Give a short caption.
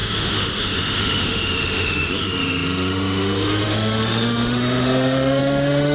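Sport motorcycle engine pulling hard through the gears, its pitch climbing and dropping back at each upshift, with heavy wind rush on the microphone.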